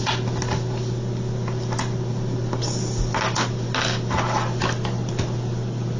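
A few scattered light clicks and taps of small plastic Lego pieces being handled on a wooden table, over a steady low hum.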